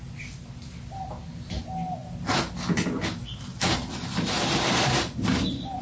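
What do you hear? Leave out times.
Scattered clicks and knocks of metal pressure-washer fittings being handled while a quick-connect coupling is fitted to a surface cleaner.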